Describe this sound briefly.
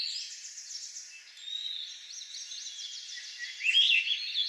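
Songbirds singing.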